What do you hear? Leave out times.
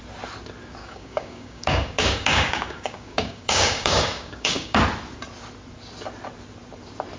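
Chef's knife chopping and mashing fresh ginger on a wooden cutting board: bursts of quick, sharp knocks with short pauses between.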